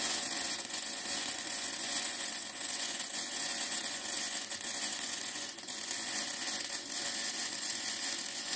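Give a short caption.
MIG welder laying beads over cracked welds on a steel exhaust pipe, a steady crackling sizzle.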